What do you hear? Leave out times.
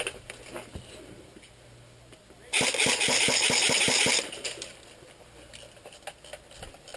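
Airsoft gun firing three bursts of rapid, evenly spaced shots: two short bursts close together.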